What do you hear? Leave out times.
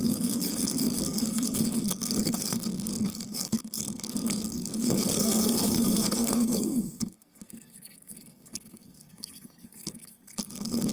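Riding noise picked up by a camera mounted beside a bicycle's chainring.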